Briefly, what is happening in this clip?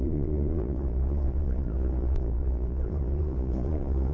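Wind buffeting the microphone of a camera riding on a moving road bicycle: a loud, steady, deep rumble that barely changes.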